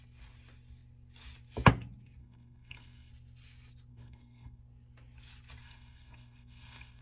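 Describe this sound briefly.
Dough being rolled and pressed on a countertop with a rolling pin and a plastic-gloved hand.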